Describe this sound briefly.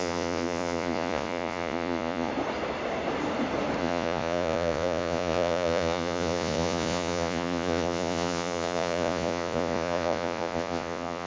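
Korail Nuriro electric multiple unit approaching and passing.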